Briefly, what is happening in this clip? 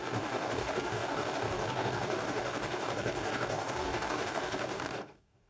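Overlocker (serger) running at speed, stitching along the edge of a fabric-covered foam mat.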